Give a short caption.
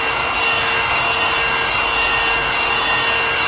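Heat gun blowing steadily: a constant rush of hot air with a thin, steady high whine from its motor.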